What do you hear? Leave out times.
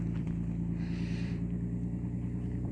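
Nissan Frontier pickup's engine and exhaust rumbling as the truck pulls away.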